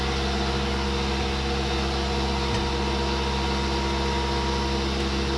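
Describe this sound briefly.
Steady electrical hum made of several constant low tones, unchanging throughout.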